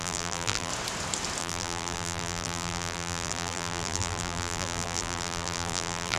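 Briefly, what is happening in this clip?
Steady rain on a garage roof: an even hiss broken by scattered sharp drop ticks.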